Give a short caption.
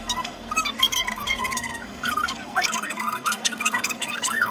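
Indistinct chatter of several people talking at once in a crowded room, with scattered small clicks and knocks.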